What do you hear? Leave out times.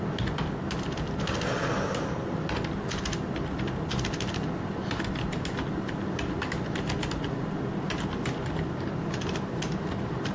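Irregular clicks of typing on a computer keyboard, over the steady low hum of an electric fan.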